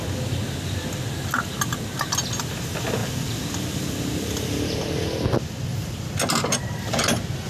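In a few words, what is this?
spark plug socket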